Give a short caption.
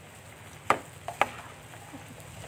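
Banana fritters deep-frying in a wok of hot oil, a steady sizzling hiss, broken by several sharp clicks.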